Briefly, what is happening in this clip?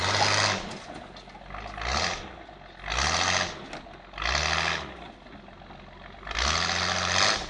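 Off-road Jeep's engine revving again and again under load on a dirt climb, its pitch rising and falling with each burst of throttle.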